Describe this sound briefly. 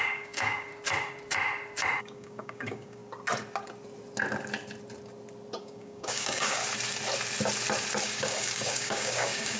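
A knife chopping raw pork on a wooden cutting board, in uneven sharp knocks.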